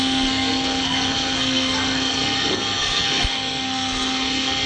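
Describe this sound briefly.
A machine running steadily.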